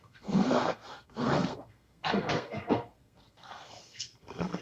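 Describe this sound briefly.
Mechanical pencil scratching on a canvas in a run of short, irregular strokes as lines are drawn.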